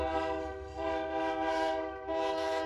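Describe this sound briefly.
Diesel freight locomotive horns blowing a chord of several notes.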